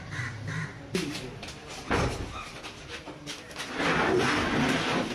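A large plywood panel being handled on a wooden worktable: a sharp wooden knock about two seconds in, then a longer scraping bump around four seconds in as the board is shifted.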